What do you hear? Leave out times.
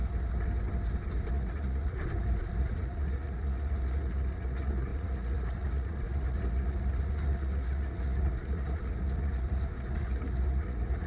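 IMT 539 tractor's three-cylinder diesel engine running steadily while pulling a harrow.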